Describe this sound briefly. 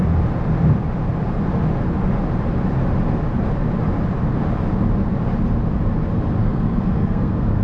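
Catless Audi S3's turbocharged four-cylinder engine and exhaust, heard from inside the cabin, pulling hard with its note climbing in pitch.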